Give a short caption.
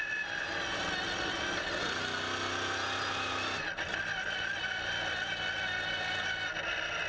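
Monster truck engine running loud, heard from a camera on the chassis, its pitch rising and falling several times as the throttle is worked.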